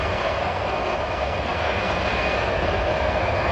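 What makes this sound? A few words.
jet engine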